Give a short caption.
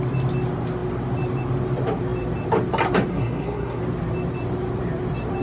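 Steady hum from veterinary treatment equipment.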